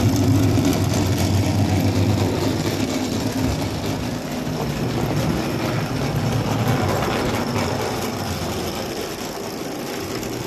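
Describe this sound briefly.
Bing clockwork tinplate O-gauge locomotive running with its train: the wound spring motor whirring and the metal wheels clattering on tinplate track in a steady mechanical run.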